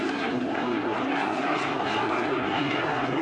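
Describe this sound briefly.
Lockheed Martin F-22 Raptor's twin F119 turbofan jet engines, a loud steady roar as the fighter flies a go-around and pulls away.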